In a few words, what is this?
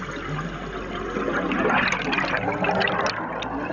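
scuba bubbles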